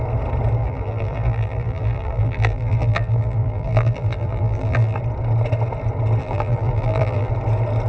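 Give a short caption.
Steady wind rush and low rumble on a handlebar-mounted GoPro's microphone as a bicycle rolls along pavement, with a few faint clicks from bumps.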